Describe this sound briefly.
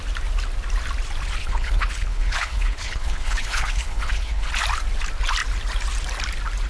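Water trickling and bubbling, an irregular run of small splashy gurgles over a steady low hum.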